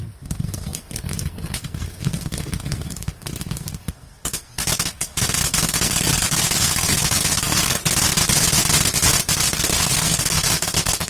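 Ground fountain firework sputtering with scattered pops. About four and a half seconds in it breaks into a loud, dense crackle that cuts off suddenly near the end.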